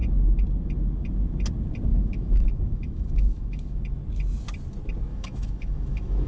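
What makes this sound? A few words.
turn signal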